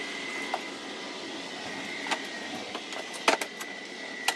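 Several short sharp clicks and knocks of plastic body panels and the seat being pressed and snapped into place on a small ATV. They come over a steady hiss with a faint high whine, and the loudest clicks come about three seconds in.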